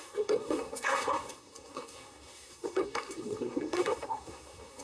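Chickens clucking in short calls, with a couple of sharp clicks of eggs being set into a plastic bowl about three and four seconds in.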